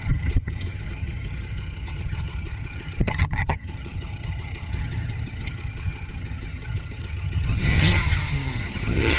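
Dirt bike engines running, with a couple of sharp knocks about three seconds in. From about two-thirds of the way through, an engine revs up and down repeatedly.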